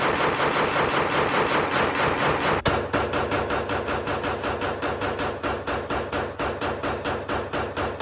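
Glock 43X 9mm pistol firing rapidly and without pause, about five shots a second, emptying a Pro Mag drum magazine in an indoor range, with a brief dip about three seconds in.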